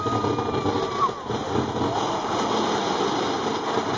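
Mine-train roller coaster running along its track: a steady rumbling clatter of the train's wheels on the rails, with a high held tone through the first second or so.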